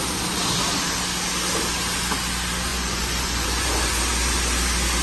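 High-pressure car-wash lance spraying water onto a car's bodywork: a steady hiss of the jet over a steady low hum.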